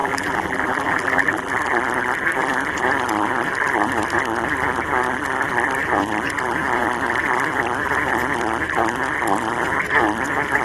Bracquemont, France - Bubbles on the beach
Recording of a small hole making bubbles on the beach ground, during low tide. A quite strange sound !